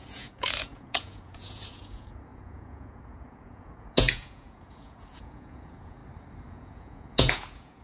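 Daisy Red Ryder model 1938 lever-action spring-air BB gun fired three times, each shot a sharp snap, the shots about three to four seconds apart. Between the first two shots the lever is worked to cock the spring, a short run of clicks and rasps.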